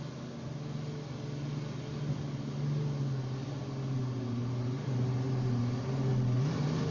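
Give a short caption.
Off-road 4x4's engine pulling hard up a deep, muddy climb, growing louder as it nears.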